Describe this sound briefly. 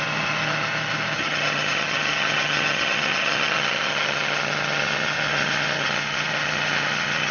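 Onboard sound of an Audi R18 e-tron quattro Le Mans prototype running on a wet straight: the 4.0-litre V6 turbodiesel drones steadily under a dense hiss of spray and wind, with a faint rising whine.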